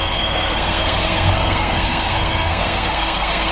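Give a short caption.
Small electric air pump running steadily with a high whine, inflating an inflatable boat.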